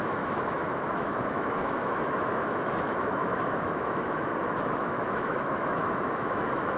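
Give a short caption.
Steady, even roar of ocean surf breaking along a sandy beach.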